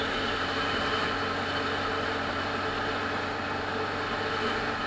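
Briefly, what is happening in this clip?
Motorcycle engine and exhaust running steadily while riding along, heard from the rider's seat.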